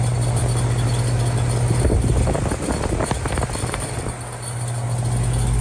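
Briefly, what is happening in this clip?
Goodman GSZ13 heat pump outdoor unit running in heat mode: a steady compressor hum with the condenser fan's rush.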